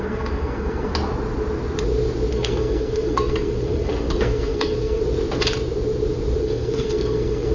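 Irregular small clicks and taps of hands fitting the plug of a 700R4 transmission's internal wiring harness to the case connector and handling the harness. A steady low hum runs underneath.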